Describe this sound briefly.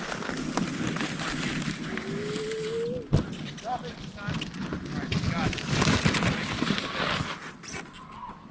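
Wind and snow noise rumbling on a helmet-mounted camera's microphone, with a few sharp knocks and faint, muffled voices.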